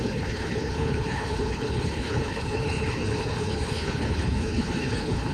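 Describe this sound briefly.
Double-stack container train rolling past: a steady rumble of railcar wheels on the rails, with some high wheel squeal.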